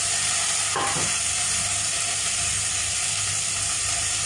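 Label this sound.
frying food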